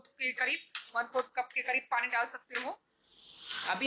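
A woman speaking Hindi for most of the time. Near the end, a hiss rises in level for about a second: the lauki sabzi sizzling in the frying pan as it is stirred.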